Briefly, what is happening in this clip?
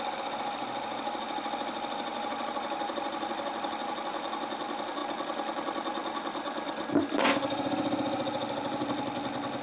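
Defective BMW N46 electric auxiliary water pump powered on the bench.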